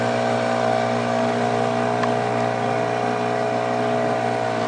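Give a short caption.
Small outboard motor on an inflatable dinghy running steadily as the dinghy pulls away.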